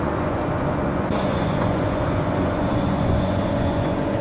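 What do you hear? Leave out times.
Interior of a Walkers A-series electric multiple unit pulling away from a station: steady electrical hum and running noise.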